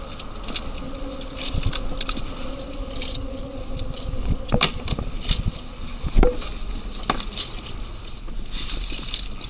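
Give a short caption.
Scattered small clicks, taps and rustles of hands working a fish and pliers in a plastic kayak.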